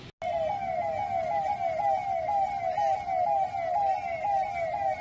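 Vehicle siren going in fast rising sweeps, about four a second, starting abruptly about a third of a second in.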